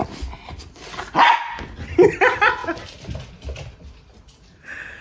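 Shiba Inus play-fighting: one gives a single sharp bark about one and a half seconds in, then a quick run of about four short yapping barks follows.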